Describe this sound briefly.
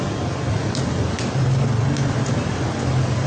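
About six small, sharp clicks spread out, from red holy basil leaves being snapped off their stems by hand, over a faint steady low hum.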